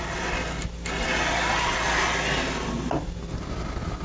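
Belt-driven axis of a Maker Select Plus 3D printer slid by hand along its rail: a faint soft rolling of belt, pulleys and idle stepper motor for a couple of seconds, then a single click about three seconds in.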